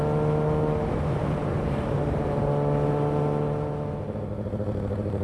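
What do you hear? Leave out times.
2019 Kawasaki ZX-6R's inline-four engine running at steady cruising revs.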